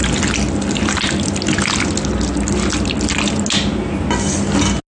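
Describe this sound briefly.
Raw chicken pieces mixed by hand into a thick, wet chicken 65 batter of flour, curd and oil in a steel bowl: irregular wet squelches and slaps over a steady low hum.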